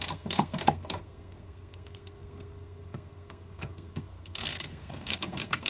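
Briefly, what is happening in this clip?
Hand ratcheting screwdriver clicking rapidly in three long runs with short pauses between them, as screws are driven to fix a switch fitting into a wooden cabinet panel.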